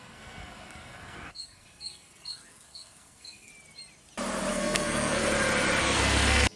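Spliced outdoor forest ambience. In the middle, faint bird chirps repeat about twice a second with a few gliding whistles. About four seconds in, a loud low rushing noise starts, runs for about two seconds and cuts off into a faint steady high hiss.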